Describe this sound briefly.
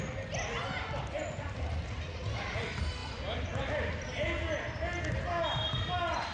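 A basketball being dribbled and bouncing on a hardwood gym floor during play, with repeated short knocks, under many voices of players and spectators talking and calling out.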